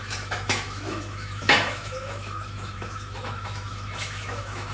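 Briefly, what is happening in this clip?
Tire levers and the tire bead working against a bicycle wheel's rim as the tire is levered off: a few sharp clicks and clacks.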